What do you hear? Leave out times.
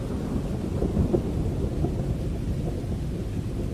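A long roll of thunder in a rainstorm.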